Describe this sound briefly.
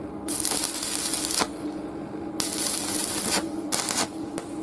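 A power tool working metal: short, irregular bursts of grinding over a steady motor hum.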